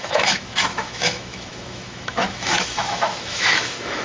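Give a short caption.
Old fuel-tank vent tube being worked loose and dragged out of a 1997 BMW 740iL's frame rail by hand.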